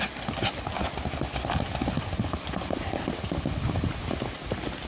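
Pony's hooves striking turf in quick succession as it canters, an uneven run of several hoofbeats a second.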